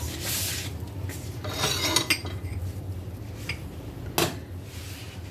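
Scraping and rubbing of a wooden pop stick and utensils against a bowl as a banana is dipped and turned in melted chocolate, with a single sharp clink about four seconds in. A steady low hum lies underneath.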